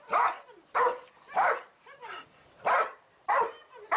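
A dog barking repeatedly: about seven barks in a steady run, a little under two a second.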